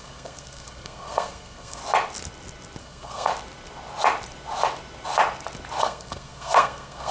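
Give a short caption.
Chef's knife cutting carrots on a bamboo cutting board: sharp knocks of the blade through the carrot onto the board.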